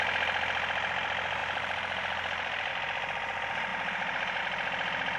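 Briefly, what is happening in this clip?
Iseki Sial 21 compact tractor's diesel engine running steadily as the tractor drives and pushes snow with its front loader bucket, with a steady high-pitched whine over the engine note.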